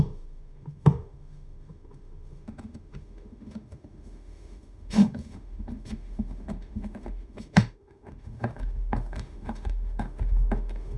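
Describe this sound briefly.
Hand screwdriver driving wood screws into a wooden loom frame: quiet, irregular clicking and scraping of the bit and screw, with a few sharper knocks.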